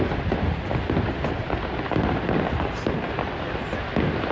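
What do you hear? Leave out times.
Fireworks display: aerial shells bursting in a rapid, irregular string of bangs over a continuous haze of noise.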